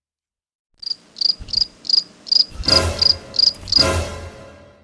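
Cricket chirping: about nine evenly spaced high chirps, roughly three a second. Two heavy hits come about two and three seconds in, and the second rings out and fades.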